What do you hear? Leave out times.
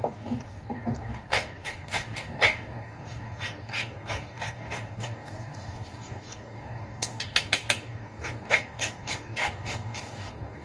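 A spoon scraping and tapping against a dish as chili is scooped onto it: a run of light clicks and scrapes.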